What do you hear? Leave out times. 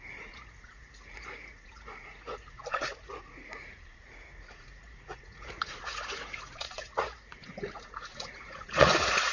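Chocolate Labrador retriever wading through a shallow creek, water sloshing and splashing irregularly around it.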